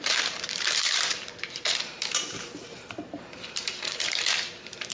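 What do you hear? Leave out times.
Plastic piping bag crinkling and rustling in irregular bursts as it is fitted into a cup and filled with cookie dough.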